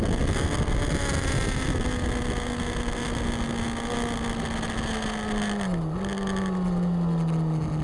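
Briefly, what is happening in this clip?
2003 Yamaha R1's inline-four engine at full throttle on track, revs climbing and stepping down at each upshift.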